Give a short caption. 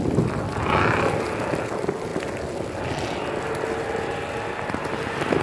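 Distant Ford F-150 5.0-litre V8 revving as the pickup spins doughnuts in snow, the revs rising in swells.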